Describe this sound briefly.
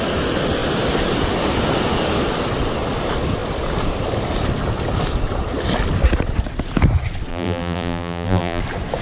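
Steady rush of surf and wind, with wind buffeting the microphone.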